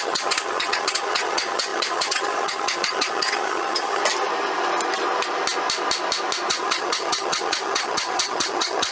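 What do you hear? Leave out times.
Hand hammer beating red-hot 5160 leaf-spring steel on a Cavalry anvil, hot-forging a Bowie blade.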